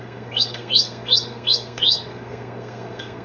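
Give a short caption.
A person whistling.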